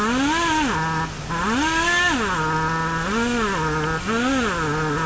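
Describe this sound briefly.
Two-stroke chainsaw cutting through a fallen tree trunk.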